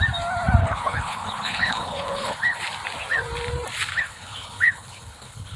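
Backyard hens clucking, with several drawn-out calls held on one pitch and a run of short, high chirps repeating every second or less.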